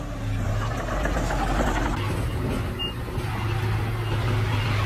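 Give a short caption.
Mini crawler bulldozer's diesel engine running under load as it pushes soil.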